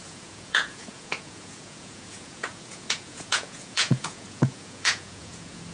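Finger joints (knuckles) being clicked by hand: about a dozen short, sharp pops at uneven intervals.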